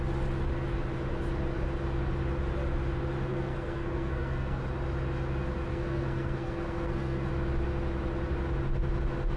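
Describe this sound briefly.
Open car ferry underway: its engines drone steadily.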